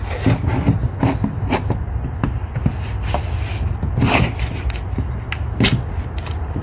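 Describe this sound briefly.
Blue painter's tape being pulled off the roll in long strips, torn and pressed onto a window frame: three long pulls from the roll, each falling in pitch, among many small clicks and rustles of handling the tape.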